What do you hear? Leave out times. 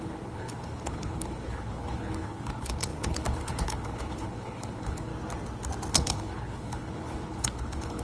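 Typing on a computer keyboard: a run of irregular key clicks with short pauses, over a faint steady hum.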